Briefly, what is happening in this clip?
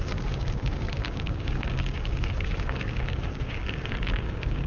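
Riding noise from a bicycle.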